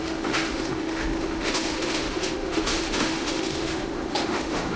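Construction paper rustling and crinkling in scattered light touches as a folded paper alligator is handled and a glued paper tongue is pressed into its mouth, over a steady low hum.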